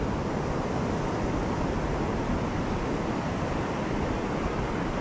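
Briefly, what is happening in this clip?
Pacific Ocean surf breaking and washing up a flat sand beach: a steady, continuous rush of waves.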